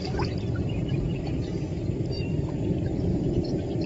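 Water moving and trickling around a small boat, over a steady low rumble, with a few faint light knocks.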